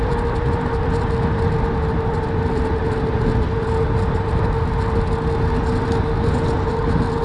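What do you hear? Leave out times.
Electric bike's motor whining steadily as it rides.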